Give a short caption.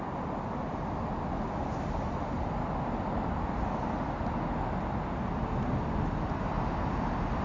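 Great Western Railway Class 165 diesel multiple unit drawing into the platform, its running noise growing steadily louder as it nears.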